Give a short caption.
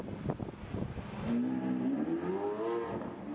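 Lamborghini Huracán V10 engines accelerating away through city traffic, the revs climbing again and again through the gears. There are several loud passes.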